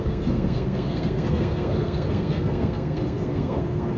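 R62A subway car running between stations, heard from inside: a steady rumble of wheels on the track with a faint, steady hum.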